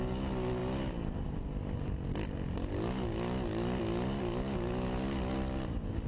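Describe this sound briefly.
Honda CRF 230F dirt bike's single-cylinder four-stroke engine, heard up close from the rider's helmet, revving up and easing off over and over as the throttle is worked along the trail.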